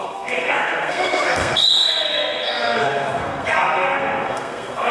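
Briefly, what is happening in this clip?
Indoor basketball game: the ball bouncing on the hard court in repeated sharp knocks, with players calling out to each other. Everything echoes in a large sports hall.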